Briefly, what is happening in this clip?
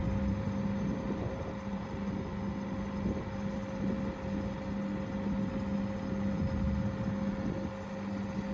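57 hp Perkins diesel engine of a Massey Ferguson 253 tractor running steadily while its front loader's hydraulics raise the bucket, with a constant hum and a steady tone throughout.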